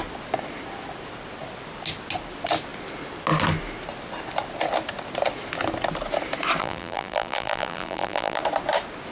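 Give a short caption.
Plastic clicks and clatter from a 1992 Playskool Teddy Ruxpin head, handled and its eye and mouth mechanism worked by hand to check that it moves freely.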